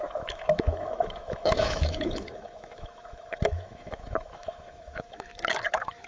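Lake water sloshing and gurgling around a camera as it dips under and breaks the surface, with scattered knocks against the camera and splashing rushes about two seconds in and again near six seconds. A faint steady hum runs underneath.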